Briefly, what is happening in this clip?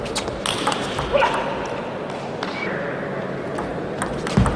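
Table tennis rally.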